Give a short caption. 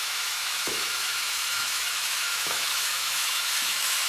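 Several battery-powered plastic toy trains running at once on plastic track: a steady high whirring of small motors and gears.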